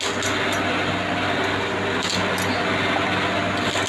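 A few faint clicks and taps as bananas are set down on a plastic plate, over a steady low hum.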